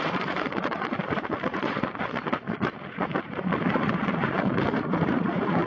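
Wind buffeting the camera microphone: a steady rough rush that grows louder about halfway through.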